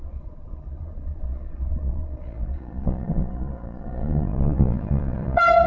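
Class 486 electric locomotive approaching and running past: a rumble builds with several steady humming tones over it. About five and a half seconds in it gives one short, loud blast on its horn.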